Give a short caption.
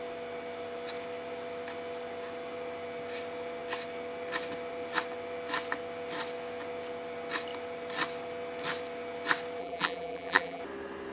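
Utensils clinking and scraping against a ceramic bowl as a green bean salad is tossed in its dressing.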